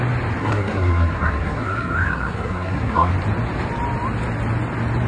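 Open-air background sound: a steady low hum under a noisy, wind-like haze, with a few faint, short whistles that rise and fall.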